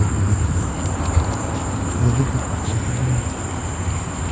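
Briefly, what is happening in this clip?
Night insects trilling in one steady, high, unbroken tone.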